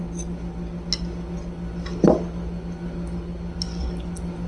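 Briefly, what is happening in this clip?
Chopsticks clicking and tapping against a plate as food is picked up: a few separate light clinks.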